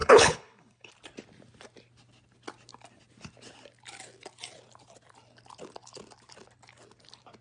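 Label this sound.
dog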